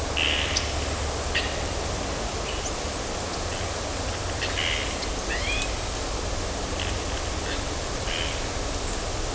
Soundscapes > Nature
Pender island birds in a forest near a dam and lake, airplane noise
Birds recorded in Pender island next to a lake, unfortunately lots of airplanes around
airplane, birds, forest, lake